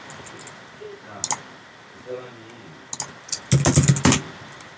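Typing on a computer keyboard: a few scattered keystrokes, then a quick run of keystrokes about four seconds in.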